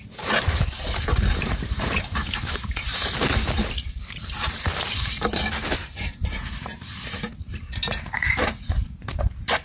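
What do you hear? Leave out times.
A thin wooden rolling pin rolling out flatbread dough on a wooden board.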